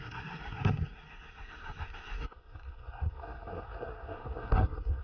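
A boat engine's drone heard through the water, a steady hum of several tones over a low rumble, with two sharp clicks, one about half a second in and a louder one near the end.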